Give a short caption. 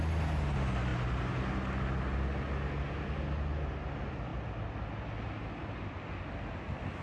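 Jet engines of airliners landing.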